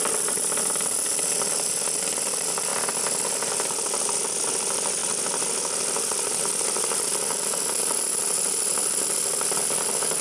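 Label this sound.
model steam engine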